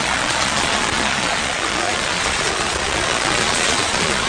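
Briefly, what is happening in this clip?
Steady, even rush of water from a flash-flood torrent running through a street.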